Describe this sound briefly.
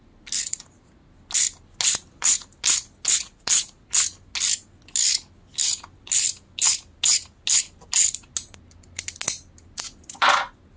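Hand assembly of a steel bolt, nut and washer with a small wooden knob.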